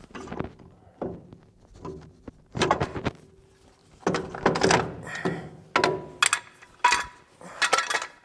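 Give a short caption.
Metal clanking and clicking as heavy air brake shoes and their coil return springs are handled and fitted onto a Dexter 15k trailer axle's brake spider and S-cam. The knocks come irregularly, several at a time, and some leave a brief metallic ring.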